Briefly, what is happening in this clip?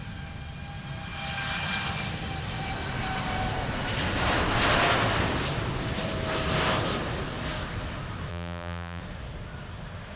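A Boeing 787-8's Rolls-Royce Trent 1000 turbofans at takeoff thrust as the airliner accelerates down the runway: a steady jet whine with several held tones over a low rumble.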